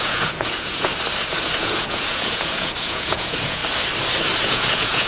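Cloth rubbing back and forth over a wooden board, buffing off a coat of oil finish: a faint, steady scrubbing hiss.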